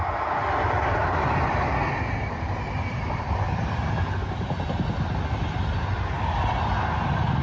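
Trenitalia Intercity train with E414 electric locomotives passing close at speed: a steady rush and rumble of coach wheels on the rails. The sound swells about a second in and again near the end.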